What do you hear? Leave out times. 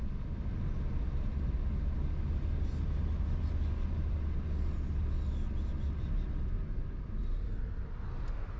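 A car driving along a road: a steady low rumble of engine and tyre noise.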